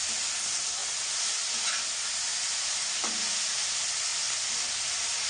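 Salt-and-turmeric-coated prawns sizzling steadily as they fry in hot oil in a wok over high heat, with a spatula stirring them.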